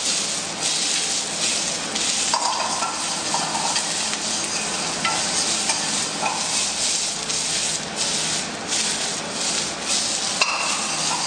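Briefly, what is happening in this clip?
Shredded cabbage and onion sizzling in a black wok over a gas flame while being stir-fried.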